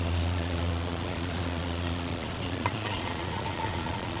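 Steady low mechanical rumble with a single sharp click about three seconds in.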